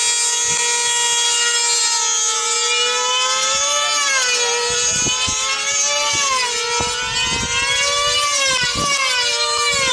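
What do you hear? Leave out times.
High-revving two-stroke engines of F2D control-line combat models screaming at full throttle.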